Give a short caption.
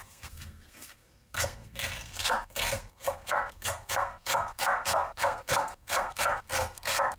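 Chef's knife chopping vegetables on a wooden cutting board.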